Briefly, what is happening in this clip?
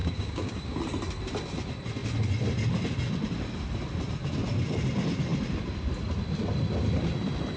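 Stadler Flirt electric multiple unit pulling out and running past on the rails.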